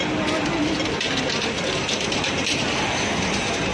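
Busy city-street background: steady traffic noise, with a cluster of sharp clicks between about one and three seconds in.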